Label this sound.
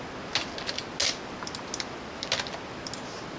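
computer keyboard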